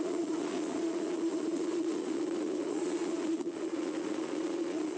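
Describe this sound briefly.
Steady road and engine noise of a vehicle driving at cruising speed: a constant droning hum with hiss over it.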